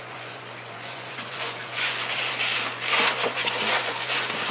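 Foam packing inserts and cardboard rubbing and scraping as they are pulled out of a box, in rustling bursts that get louder about two seconds in.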